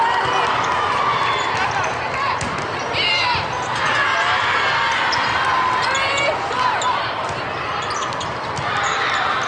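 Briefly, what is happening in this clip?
Volleyball play in a large echoing hall: repeated sharp ball contacts and bounces on the court, with players and spectators calling out over a steady background hubbub.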